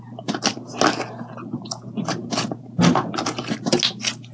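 Glittery glue-and-shaving-cream slime squished and poked in the hands, giving quiet, irregular clicks and crackles.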